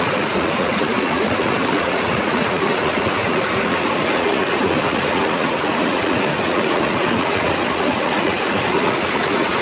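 Steady rush of water flowing fast over and around rocks close by.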